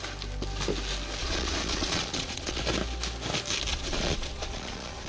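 Packing material being handled and pulled open: crinkling and rustling with scattered crackles and clicks.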